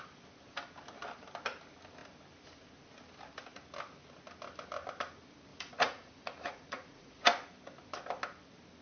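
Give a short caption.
Hard plastic parts of a toy noodle-making machine clicking and clacking as they are handled and set down.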